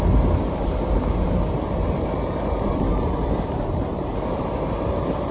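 A car being driven: a steady low rumble of engine and road noise.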